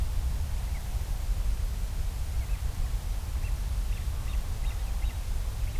00:00 Berlin, Buch, Mittelbruch / Torfstich 1
Deutschland